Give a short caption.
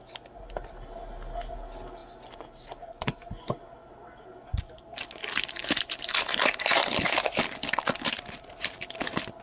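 Foil trading-card pack wrapper being torn open and crinkled by hand.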